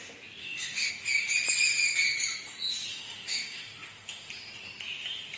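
Cockatiel singing: a run of whistled notes with quick chattering, loudest about a second in, with one held whistle near two seconds in.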